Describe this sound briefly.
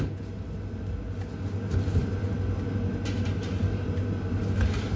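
Steady hum of commercial kitchen equipment, with a few knocks and clatters as baked loaves are handled and taken off baking trays.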